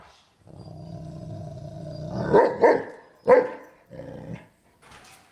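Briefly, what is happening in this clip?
Great Pyrenees barking at a centipede in short sharp bursts.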